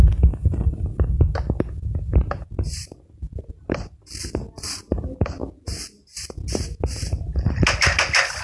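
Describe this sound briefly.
Hand work on wood: irregular knocks and clicks.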